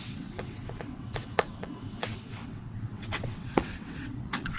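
Scattered light clicks and rustles of hands handling a small fitting tool and a rubber rail infill strip, with a short, louder burst of rustling noise near the end.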